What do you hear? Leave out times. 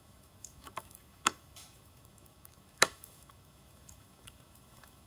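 Thin plastic water bottle crackling as it is squeezed to squirt water from its pierced cap: a handful of sharp, separate pops.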